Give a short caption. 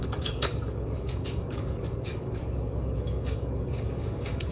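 Someone eating juicy fruit: sparse wet mouth clicks and smacks.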